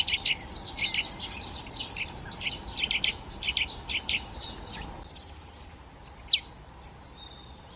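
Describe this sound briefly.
Eurasian nuthatch calls.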